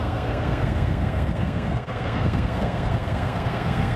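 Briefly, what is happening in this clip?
Steady rush of wind over the microphone at high speed, with the roll of longboard urethane wheels on asphalt underneath.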